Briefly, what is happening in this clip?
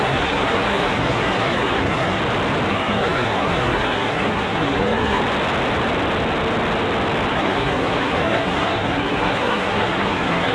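Gee Bee Model R RC plane in flight, heard through a camera on its canopy.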